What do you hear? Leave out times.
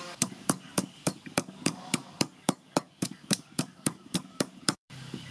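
Wooden pestle pounding fresh red chilies in a wooden mortar.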